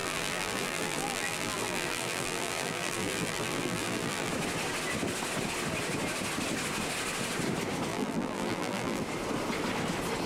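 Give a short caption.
Open passenger wagon running along the track behind a small steam locomotive.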